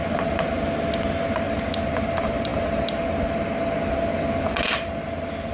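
Handling noise from fingers and fingernails on a small mineral specimen: scattered light clicks and taps, with a short burst of louder clicks about four and a half seconds in. Underneath, a steady faint hum with a thin steady whine.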